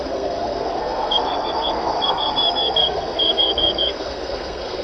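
A small bird chirping in three quick runs of four or five short high notes, about one and a half, two and a half and three and a half seconds in, over a faint low ambient wash that swells and fades.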